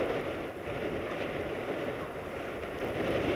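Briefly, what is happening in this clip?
Blizzard wind buffeting the microphone.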